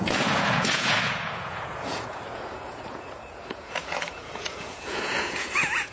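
Scoped hunting rifle with a suppressor firing: two sharp cracks about half a second apart, then a few fainter clicks a few seconds later.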